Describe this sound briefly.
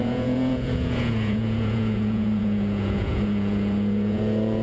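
BMW engine heard from inside the cabin on a track lap, pulling through the gears with its pitch climbing slowly along the straights.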